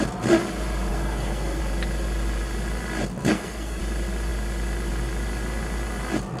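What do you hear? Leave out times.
Small handheld drill running against windshield glass, drilling stop holes just ahead of the legs of a star chip to keep the cracks from spreading. The steady hum breaks off briefly several times, with a click at each break.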